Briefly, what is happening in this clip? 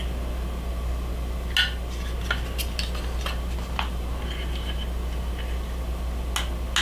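Scattered light clicks and taps of small parts being handled as a nozzle connector is screwed onto a diode laser module, over a steady low hum.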